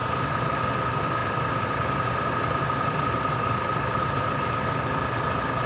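A small electric motor runs steadily in the airbrush painting setup, a constant hum with a thin, steady whine over it.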